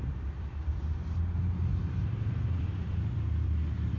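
Diesel engine of an NJ Transit coach bus running low as the bus rolls across the railroad crossing, getting louder about one and a half seconds in.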